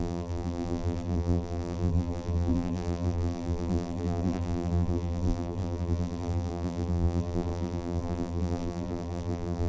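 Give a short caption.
Passenger train running at speed, heard from inside the carriage: a steady low rumble of wheels on rails and the car's running noise.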